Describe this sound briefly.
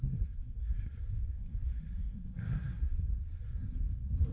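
Wind buffeting the microphone in a steady low rumble.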